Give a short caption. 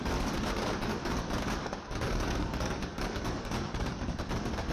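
Firecrackers in a burning Ravan effigy going off: one loud bang.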